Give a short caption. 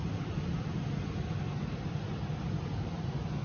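Johnson Controls / Unitary Products residential gas furnace running, a steady low hum from its inducer motor and lit burners.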